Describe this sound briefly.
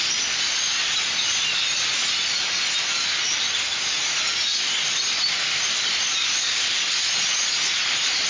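Large migrating flock of birds calling all at once overhead, a dense, continuous chattering din of many high, squeaky calls blending into a hiss, recorded through a cell phone microphone.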